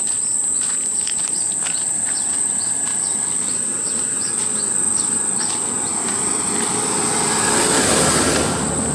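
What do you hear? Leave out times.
Insects in the roadside grass keep up a steady high-pitched drone.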